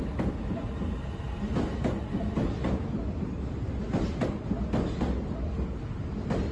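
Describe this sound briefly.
Osaka Metro Midosuji Line ten-car train running past the platform. A steady rumble runs under its wheels clacking over rail joints in irregular clusters of clicks.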